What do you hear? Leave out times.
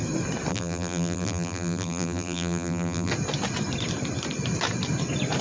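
Steady chorus of insects buzzing in the riverside trees, several constant high tones.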